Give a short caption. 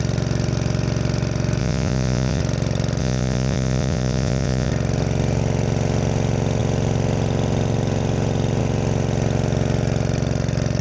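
Kisankraft petrol engine running steadily, driving the vacuum pump of a single-bucket milking machine.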